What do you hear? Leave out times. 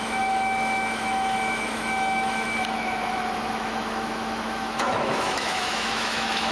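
Slit-coil packing line machinery running.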